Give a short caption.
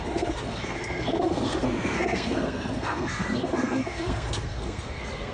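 Domestic flying pigeons cooing over and over, with higher chirping calls mixed in.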